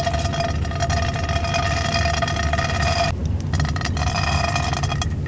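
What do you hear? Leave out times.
Wood campfire crackling under a frying pan of dry red beans being stirred with chopsticks, with scattered sharp clicks, over a low steady rumble.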